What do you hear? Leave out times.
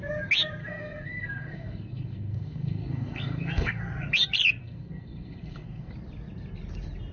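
Red-whiskered bulbul singing.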